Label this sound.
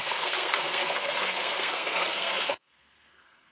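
stream water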